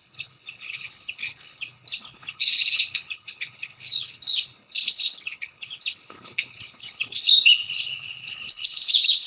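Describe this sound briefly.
Cinereous tits (gelatik batu) calling.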